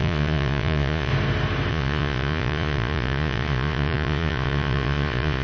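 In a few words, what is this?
boat engine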